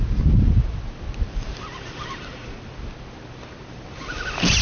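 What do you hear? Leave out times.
Muffled low rumbling from handling near the body-worn microphone.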